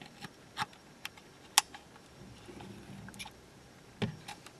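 Several sharp clicks and light scrapes of a plastic bulb holder and long-nose pliers against the plastic housing of a Peugeot 206 multi-function clock display, as the holder is pushed in and twisted a quarter turn to lock. The loudest click comes a little under two seconds in.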